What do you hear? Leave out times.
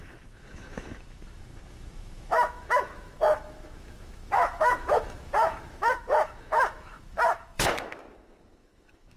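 A hunting dog barking in runs of quick barks, with sharp gunshot cracks.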